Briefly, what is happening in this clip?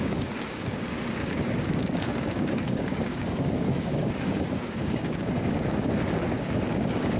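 Wind buffeting the microphone of a camera on a mountain bike riding downhill on a rough forest trail, with tyre noise and scattered clicks and rattles from the bike.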